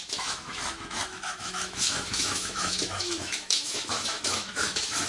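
A dog panting quickly, a fast run of rasping breaths.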